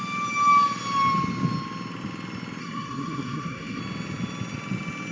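Electric ducted fan of an E-flite UMX Habu 180 DF ultra-micro RC jet whining in flight. It is a high, steady tone that swells and bends slightly up and down in pitch about half a second in as the jet passes and the throttle changes, over a low rumble.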